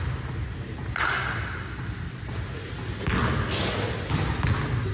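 Basketball bouncing on a hardwood gym floor: several sharp bounces, with short sneaker squeaks, echoing in a large hall.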